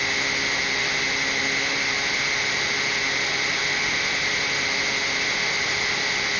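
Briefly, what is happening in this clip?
Motor and propeller of a radio-controlled flying wing running steadily in flight, a constant high whine over a loud rushing hiss of airflow on the onboard camera's microphone.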